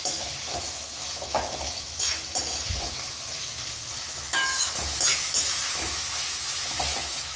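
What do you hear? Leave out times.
Sliced onions sizzling in hot oil in a metal kadai on high flame, stirred with a metal spoon that scrapes and clinks against the pan at irregular intervals.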